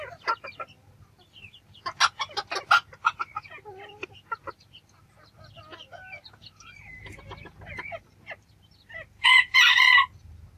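Bantam chickens clucking, with a quick run of sharp clucks about two seconds in and a short, loud two-part call about nine seconds in.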